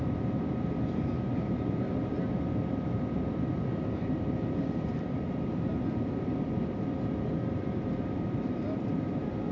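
Cabin noise inside a Boeing 737-700 climbing out after takeoff: the steady rush of air and the CFM56-7B engines running at climb power, with a few steady whining tones running above the roar.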